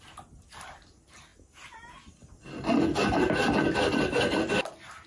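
Stone roller (metlapil) rubbing and grinding wet green salsa across a stone metate. A gritty scraping lasts about two seconds, starting about three seconds in.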